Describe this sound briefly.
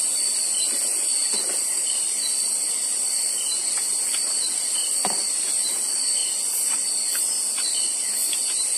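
Steady high-pitched chirring of a chorus of crickets and other night insects.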